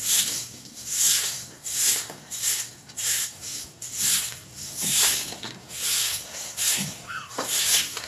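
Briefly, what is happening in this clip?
Short hand broom sweeping a paved street.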